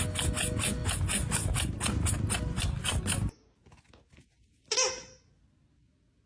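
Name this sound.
squeaky toy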